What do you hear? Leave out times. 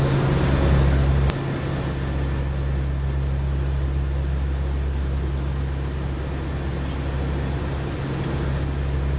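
Steady low drone of a four-engine turboprop hurricane-hunter aircraft, heard from inside the cockpit, dipping briefly in level a few times.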